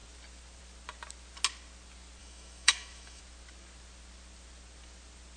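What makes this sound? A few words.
offering plate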